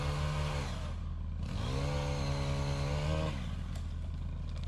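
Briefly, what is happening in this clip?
Two-stroke gas pole saw idling.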